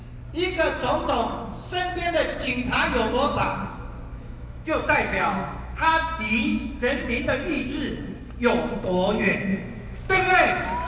Ketagalan Boulevard, Zhongzheng District - Protest Speech
Protest Speech, The assassination of the former president who is professor of speech, Sony PCM D50 + Soundman OKM II
Zhongzheng District, Taipei City, Taiwan, 18 August